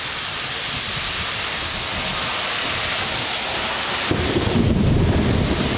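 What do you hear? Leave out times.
Heavy thunderstorm: hard rain falling steadily, with low rumbles of thunder.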